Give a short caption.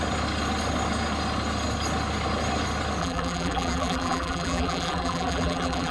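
Truck-mounted borewell drilling rig running steadily while it drills: a constant engine-and-compressor drone with the hiss of compressed air blowing dry rock cuttings out of the hole. There are no breaks or changes.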